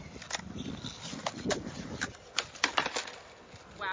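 Skateboard on asphalt: urethane wheels rolling and the deck clacking sharply against the pavement again and again during front shuvit attempts, with the board rolling away after a bail near the end.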